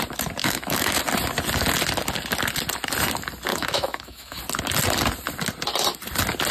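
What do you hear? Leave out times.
Plastic mailer bag and its inner plastic wrapping being torn open and crinkled by hand, in irregular rustling, ripping bursts.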